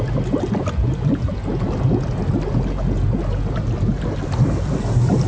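Water bubbling and splashing around a car sinking: a dense run of small, irregular splashes over a low rumble.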